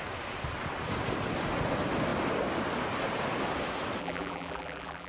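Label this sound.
sea waves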